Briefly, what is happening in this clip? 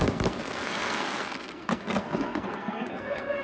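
A 1.4G consumer fireworks display firing rapid, near-continuous volleys of launches and crackling bursts.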